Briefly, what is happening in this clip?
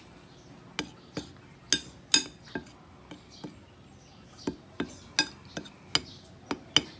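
Metal spoon clinking against a ceramic bowl while stirring a dry flour mix.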